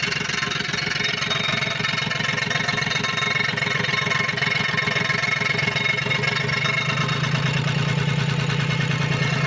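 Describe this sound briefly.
Komatsu 3D84 three-cylinder diesel engine of a PC-20 mini excavator running steadily, heard up close in the open engine bay.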